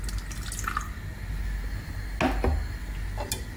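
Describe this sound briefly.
A utensil stirring and scraping a milk-and-cornstarch pudding mixture in a pot over low heat, with occasional knocks against the pot.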